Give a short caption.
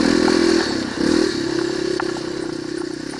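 Single-cylinder four-stroke enduro motorcycle engine running steadily under throttle on a rough, rocky dirt track.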